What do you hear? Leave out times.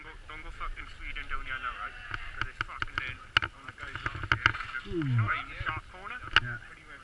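Indistinct chatter of a group of mountain bikers talking among themselves, with a few louder calls.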